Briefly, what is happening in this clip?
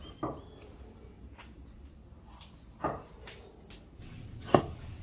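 A few sharp, irregular knocks and clacks of cooking utensils.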